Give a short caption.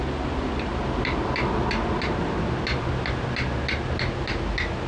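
Steel fire striker struck against a hard stone to throw sparks.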